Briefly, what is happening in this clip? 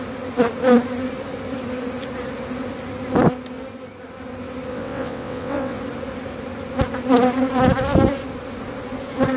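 Steady hum of a large mass of European honeybees at a hive entrance, with louder buzzes now and then as single bees come close.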